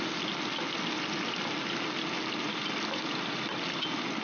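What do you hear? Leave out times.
Chicken pieces frying in oil in a non-stick pan, a steady sizzle with scattered small pops and crackles.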